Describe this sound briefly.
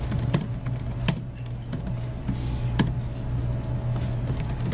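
Computer keyboard keystrokes, sparse and irregular, as a command is typed into a terminal, over a steady low hum.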